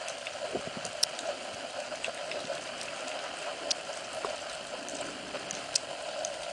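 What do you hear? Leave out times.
Underwater sea ambience picked up by a camera on a speargun during a glide over a rocky bottom: a steady watery hiss with scattered sharp clicks and crackles throughout.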